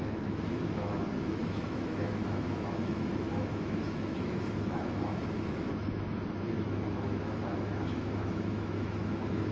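Steady room noise: a constant low hum under an even hiss, with faint, indistinct murmured voices now and then.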